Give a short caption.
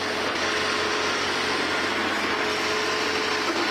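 Excavator's diesel engine running steadily and loud, close up, with a constant whine over it as the machine works.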